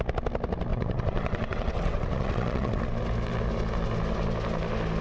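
A pair of Bell UH-1H Huey helicopters flying past, their two-bladed main rotors beating about ten times a second. The beat fades about two seconds in, leaving a steady drone of turbine and rotors.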